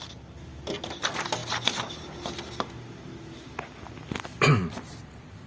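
Irregular clicks and knocks of paper and plastic parts being handled at a Canon iP2770 inkjet printer as the printed sheet is set back in for a second print. One louder clatter comes about four and a half seconds in, over a faint low hum.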